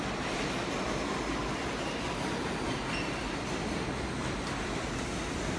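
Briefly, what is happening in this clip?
R62A subway train entering the station and running along the platform: a loud, steady rumble of steel wheels on the rails, with a few sharp clicks.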